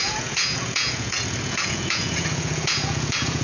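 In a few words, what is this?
hammer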